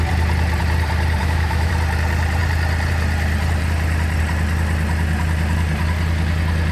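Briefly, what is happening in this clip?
Yamaha YZF-R1 inline-four engine idling steadily.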